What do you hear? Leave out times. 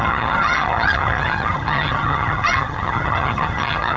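A chorus of snow goose calls: many short, overlapping honks.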